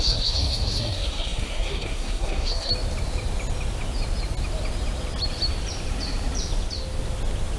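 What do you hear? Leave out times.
Several songbirds singing in spring woodland, with quick high repeated phrases overlapping one another over a steady low rumble.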